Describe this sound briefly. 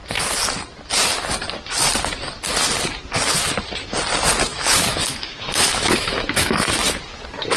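Close crackling, snapping and rustling of moss and forest litter as hands pick winter chanterelles from the ground and handle them.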